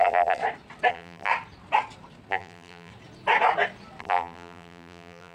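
A dog barking repeatedly in short, sharp barks, a quick run of them at the start and another a little before halfway, then quiet.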